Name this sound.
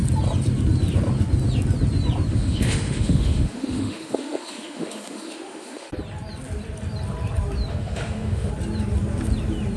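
chicken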